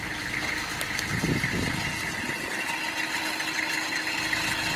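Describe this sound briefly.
Tractor engine idling steadily, a constant even hum.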